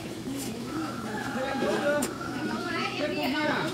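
Indistinct conversation in Vietnamese, with people talking at a distance.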